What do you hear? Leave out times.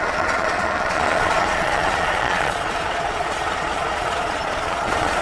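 1978 Volkswagen Brasília's air-cooled flat-four engine with twin carburettors running at idle, steady throughout with a few small shifts in its note.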